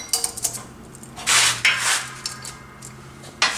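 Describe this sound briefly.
Steel parts clanking and scraping as a differential carrier, a new tapered side bearing, an old bearing race and a pry bar are handled and set up on a hydraulic shop press, over a low steady hum.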